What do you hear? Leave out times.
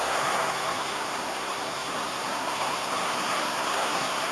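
The Afon Artro in spate after heavy rain.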